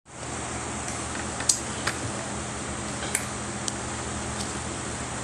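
A steady room hum, with about five light, sharp clicks and taps as a clear plastic food tub is handled.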